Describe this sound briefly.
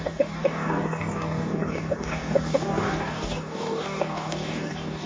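Hens clucking and murmuring low, over the repeated high, falling cheeps of a chick: plaintive peeping, the call of a chick cut off from the flock behind a fence.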